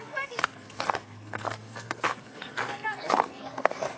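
Footsteps on snow-covered ground, roughly one step every half second.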